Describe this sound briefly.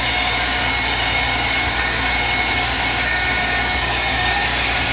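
A small handheld craft heat gun blowing hot air steadily to dry acrylic paint and wax stain on wooden cutouts.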